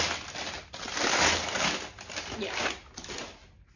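Patterned paper shop wrapping crinkling and rustling as it is pulled open by hand, a dense crackly rustle that dies away near the end.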